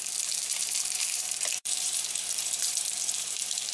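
Breaded steak frying in hot oil in a cast-iron skillet: a steady sizzle with fine crackling, broken by a split-second gap just under two seconds in.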